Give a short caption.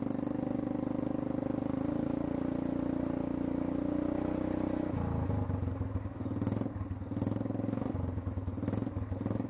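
Tillotson 212cc single-cylinder four-stroke go-kart engine running loud through a 3-foot straight-pipe header.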